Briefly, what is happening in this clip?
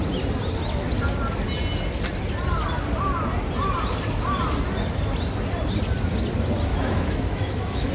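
Outdoor ambience.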